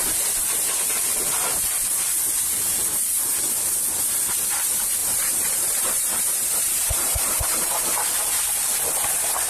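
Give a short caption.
High-pressure washer jet spraying a truck engine bay: a steady, loud hiss of water striking metal, hoses and wiring.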